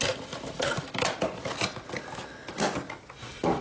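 A cardboard trading-card blaster box and its foil-wrapped packs being handled on a table. The sound is a few irregular sharp clicks and taps with light rustling between them.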